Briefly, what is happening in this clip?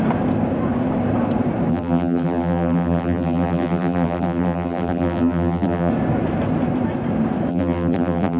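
Steady cabin drone inside a British Airways Airbus A380 on descent: the Rolls-Royce Trent turbofans and the rush of air past the fuselage, with a steady low hum under it.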